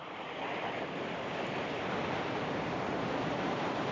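Ocean surf washing onto a sandy beach: a steady rushing noise that swells over the first second and then holds.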